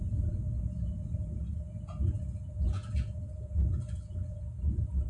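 Bombardier NGT6/3 tram running along the track: a steady low rumble of wheels on rail with a constant hum from the drive. A few brief high clicks or squeaks come about halfway through.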